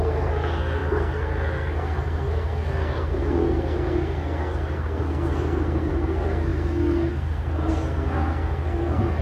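Many sea lions on a haul-out calling again and again, their calls overlapping, over the steady low hum of a boat's motor.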